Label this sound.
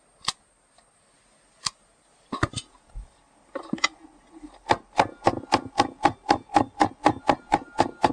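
hammer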